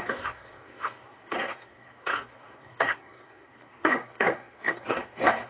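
A spatula scraping and stirring in a kadhai of onions, peanuts and green chillies frying in oil: about a dozen short scrapes at an uneven pace, over a faint steady sizzle.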